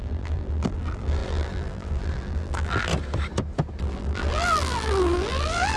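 Clatter of fishing gear against rock: scattered knocks and scrapes as a tackle box and rod case are carried over a sandstone reef, over a steady low wind rumble on the microphone. Near the end a squeak falls and then rises in pitch for about a second and a half.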